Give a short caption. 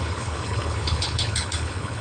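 Biryani masala of tomato puree and spices bubbling and sizzling in oil in a large aluminium pot, over a steady low hum.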